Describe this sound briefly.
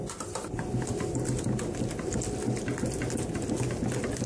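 Wire whisk beating eggs and plain yogurt in a plastic bowl.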